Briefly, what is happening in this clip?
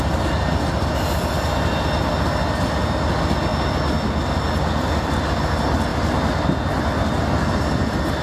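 Several Canadian Pacific diesel-electric locomotives passing close by, engines running and wheels rolling on the rails.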